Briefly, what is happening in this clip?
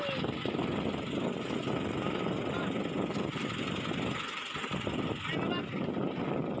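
Steady, loud noise aboard an outrigger fishing boat at sea.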